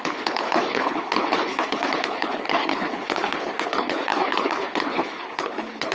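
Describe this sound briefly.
Aerial fireworks display.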